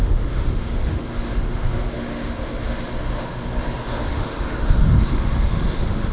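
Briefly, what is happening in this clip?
RC scale model Meta Sokol flying at a distance.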